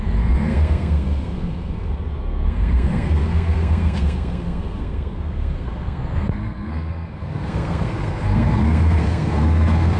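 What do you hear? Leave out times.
Mercedes-Benz Citaro O530 bus's 12-litre OM457hLA six-cylinder diesel engine pulling hard under full throttle, heard from the driver's cab. The deep engine rumble swells and drops several times as the bus accelerates.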